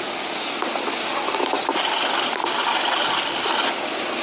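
A few irregular, sharp clicks and knocks over a steady outdoor background hiss: a single one about a second in, a cluster of three a little later, and the loudest pair near the middle.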